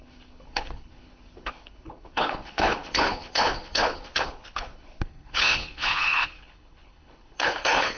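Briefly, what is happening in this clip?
Wrench and ratchet clicking and clinking on steel cylinder base nuts as they are worked loose on a Honda CR500 two-stroke engine, with a rapid run of ratchet clicks and several sharp metallic clinks that ring briefly.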